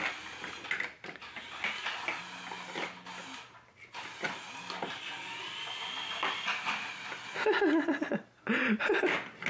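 Hard plastic toy pieces clattering and clicking in irregular knocks, with short voice-like warbling sounds near the end.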